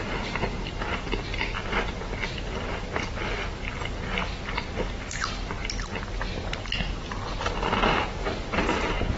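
A person chewing a chocolate chip cookie: faint, irregular crunches and sharp clicks, growing louder and denser for a moment about eight seconds in.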